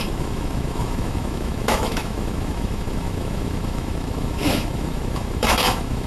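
Hands gathering and twisting hair near the microphone: soft rustling with a sharp click about two seconds in and a quick cluster of clicks near the end, over a steady low hum.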